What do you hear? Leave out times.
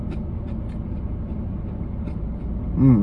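Steady low hum inside a car cabin while someone eats French fries.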